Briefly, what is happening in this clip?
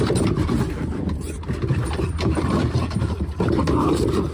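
A French Bulldog, a rat terrier and a Mudi play-fighting: growling and snarling.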